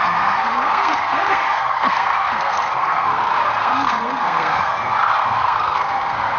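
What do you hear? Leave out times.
A large flock of sandhill cranes calling in flight overhead: many overlapping calls merge into a steady, dense chorus with no break.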